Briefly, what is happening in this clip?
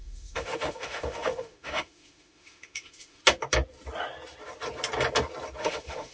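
A 14 mm spanner being worked on the brake caliper bolts of a motorcycle's front fork: light metal clicks, scrapes and rubbing.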